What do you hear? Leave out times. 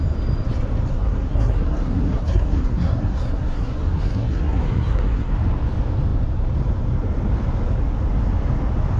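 Steady city road traffic and wind rumble on the microphone of a moving bicycle.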